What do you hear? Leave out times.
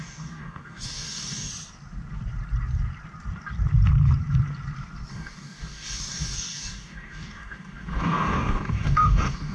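Scuba diver breathing through an open-circuit regulator underwater.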